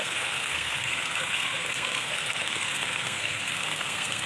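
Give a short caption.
Water spilling over an earth bank in many small streams and trickling and splashing into a shallow stream below: a steady, even flow.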